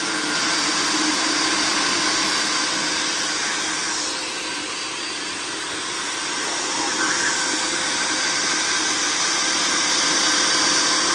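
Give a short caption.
Electric LED confetti blower machine running, its fan motor giving a steady rush of air with a thin high whine.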